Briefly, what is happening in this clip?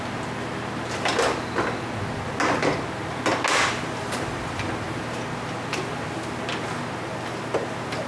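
A few sharp clicks and knocks of small hard objects being handled on a tabletop.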